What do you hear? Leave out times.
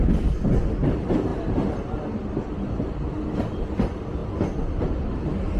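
Train running over the track, heard from aboard: a steady low rumble with irregular clicks and clacks of the wheels over rail joints.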